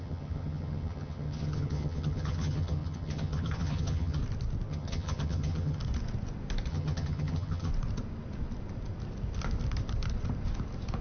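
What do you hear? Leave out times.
Typing on a computer keyboard.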